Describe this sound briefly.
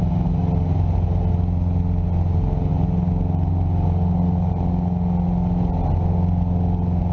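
Piper Seneca's twin piston engines and propellers running steadily at power in the cabin, with a slow, regular throb, as the aircraft climbs out after a missed approach.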